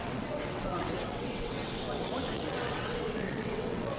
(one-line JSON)
{"title": "провулок Прибузький, Вінниця, Вінницька область, Україна - Alley12,7sound17stonetrailandcyclists", "date": "2020-06-27 14:54:00", "description": "Ukraine / Vinnytsia / project Alley 12,7 / sound #17 / stone, trail and cyclists", "latitude": "49.19", "longitude": "28.46", "altitude": "241", "timezone": "Europe/Kiev"}